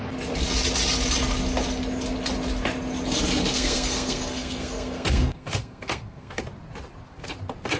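A steady hiss with a faint low hum, cut off by a thump about four and a half seconds in. Then a run of light, uneven knocks: footsteps in slippers coming down wooden loft stairs.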